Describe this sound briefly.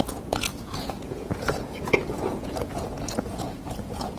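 Crispy fried cheese balls being torn apart, bitten and chewed close to a clip-on microphone.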